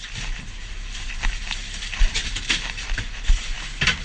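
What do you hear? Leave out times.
Gloved hands digging through fish packed in crushed ice in a fish hold.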